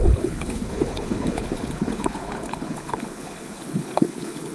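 Muffled underwater sound through a camera's waterproof housing: a heavy low rumble of water against the housing in the first moment, then a steadier dull wash with scattered faint clicks and crackles.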